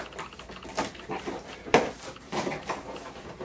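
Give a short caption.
Cardboard shipping box being handled and unpacked: flaps bent back, cardboard rustling and knocking in scattered sharp clicks.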